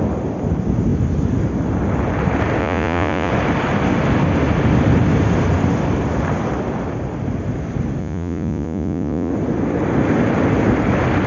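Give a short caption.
Rough surf: waves breaking close by and white foam rushing and hissing up the beach.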